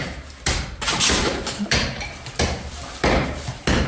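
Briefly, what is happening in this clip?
A steel shovel scraping over a concrete floor and digging into a heap of sand-and-cement mix, with each load tipped into a wheelbarrow.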